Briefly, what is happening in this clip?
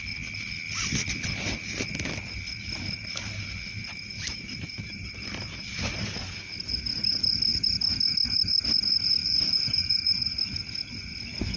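Night crickets trilling steadily in fast pulses.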